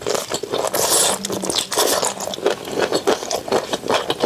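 Close-miked wet sucking, lip smacking and chewing on a sour-spicy marinated chicken foot, a quick irregular run of sticky clicks and slurps.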